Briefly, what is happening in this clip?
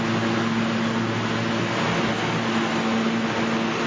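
R160 subway train standing at an underground platform.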